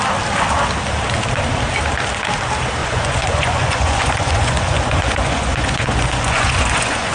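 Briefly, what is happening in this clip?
Small fire of dry wood shavings crackling, with irregular sharp pops over a soft hiss.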